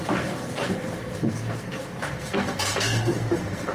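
About half a dozen sharp, irregular clicks and ticks over a faint, steady low hum.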